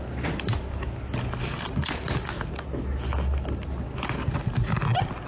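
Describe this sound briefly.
Hands peeling a paper sticker off its backing and pressing it onto a card envelope on a tabletop.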